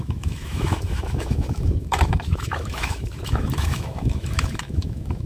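Water sloshing and splashing in uneven bursts as a plastic toy dump truck is swished through it to wash off sand.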